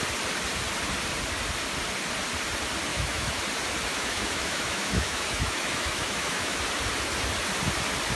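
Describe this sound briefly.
Mountain stream cascading over rocks in a steady rush of water.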